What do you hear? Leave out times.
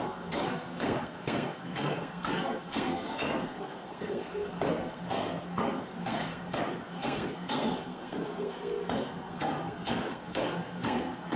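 Large open-die forging power hammer pounding a red-hot steel billet.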